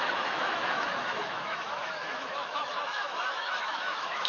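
Studio audience laughing together, a crowd of many overlapping laughs that swells just before and holds at a steady level for several seconds.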